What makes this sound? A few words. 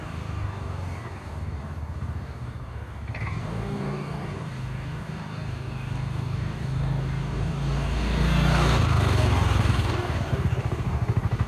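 motor scooter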